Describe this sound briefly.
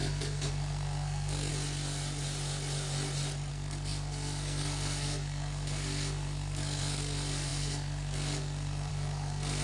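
Bench grinder motor running steadily with a stone pressed against its spinning 320-grit sanding pad, the grinding hiss swelling and fading as the stone is worked against the pad.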